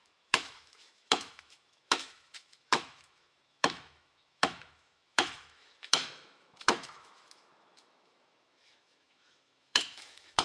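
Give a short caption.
Axe chopping into the trunk of a standing dead tree to fell it.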